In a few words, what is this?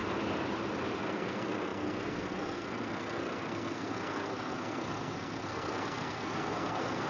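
airplane engine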